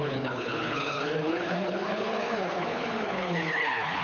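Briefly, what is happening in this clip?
Rally cars driven flat out, their engines revving hard. The engine note climbs and drops repeatedly with gear changes, and in places holds steady at high revs.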